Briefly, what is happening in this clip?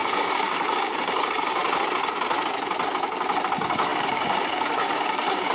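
Diesel engine of a CHAMP YTO454 farm tractor idling steadily.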